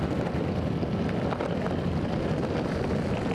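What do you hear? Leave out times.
Meepo electric longboard riding on pavement.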